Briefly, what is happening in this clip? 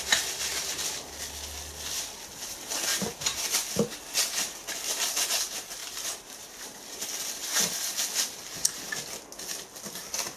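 Plastic wrapping rustling and crinkling as parts are unwrapped from a cardboard box, with scattered clicks and knocks of hard parts being handled.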